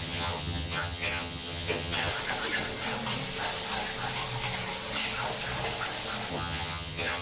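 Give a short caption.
A metal spatula stirring and scraping a sizzling spice paste in a stainless-steel kadai. Frequent clicks of the spatula against the pan sound over a steady frying hiss.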